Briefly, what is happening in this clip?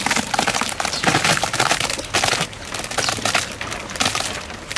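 Gloved hands scooping and squeezing wet, mushy stomach contents out of a large animal stomach.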